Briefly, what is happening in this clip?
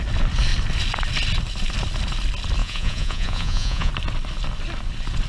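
Mountain bike riding over a rough, wet dirt track, heard from a handlebar-mounted camera.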